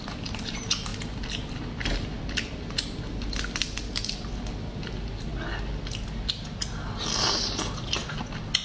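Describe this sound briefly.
Cooked crayfish shells cracking and crackling as they are peeled apart by hand, in many quick irregular snaps, mixed with wet chewing and mouth sounds.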